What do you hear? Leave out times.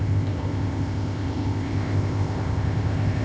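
Idling diesel engines of a DR3000 diesel multiple unit standing at the platform: a steady low hum with a few steady overtones above it.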